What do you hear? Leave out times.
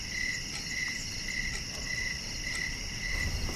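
Crickets chirping.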